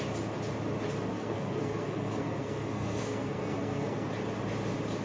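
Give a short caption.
Steady hum of a rolled ice cream machine's refrigeration compressor and fan running.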